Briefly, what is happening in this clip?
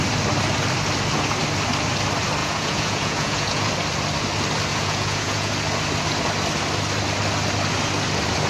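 Steady rush of running, splashing water in koi holding tanks, with a faint low hum underneath.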